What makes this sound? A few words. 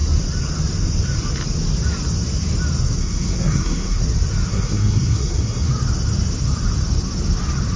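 cat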